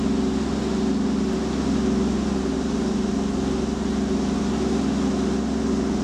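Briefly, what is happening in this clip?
The twin diesel engines of a large party fishing boat droning steadily under way, with the hiss of water churning in the wake.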